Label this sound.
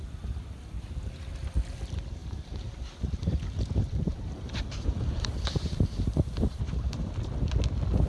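wind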